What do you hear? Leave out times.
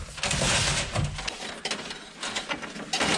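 Hands pulling and feeding electrical wire through plastic trim panels: irregular rustling and scraping with light clicks and knocks of wire and plastic.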